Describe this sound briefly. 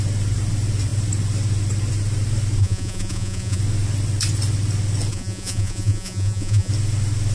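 A steady low hum throughout, with a few faint clicks and smacks from eating by hand and chewing.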